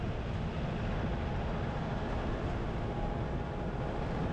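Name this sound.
ute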